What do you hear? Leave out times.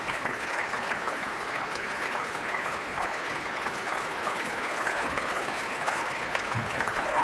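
Sustained applause from a concert audience, many hands clapping at a steady, even level.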